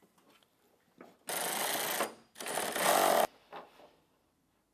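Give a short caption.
Cordless power drill running in three bursts.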